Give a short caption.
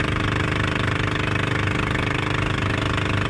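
Outrigger boat (bangka) engine running steadily at speed, with a steady rushing hiss of water and air over it.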